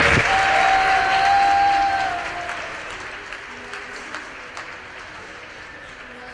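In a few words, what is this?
applause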